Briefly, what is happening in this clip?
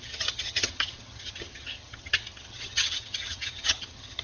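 Scissors cutting a sheet of fine 120-grit sandpaper.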